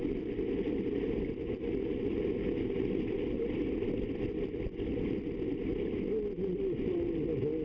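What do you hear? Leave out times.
Muffled underwater sound of swimming-pool water moving against a submerged camera.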